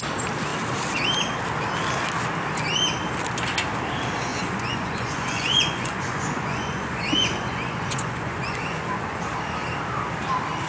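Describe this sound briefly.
A bird chirping.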